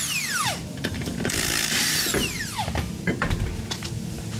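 Cordless impact wrench spinning the 21 mm lug nuts off a front wheel: one short burst winds down with a falling whine at the start, and another about one and a half seconds in winds down the same way. A few light clicks and knocks follow.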